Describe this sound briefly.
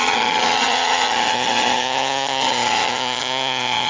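Two-stroke chainsaw running under load as it rips a log lengthwise into planks.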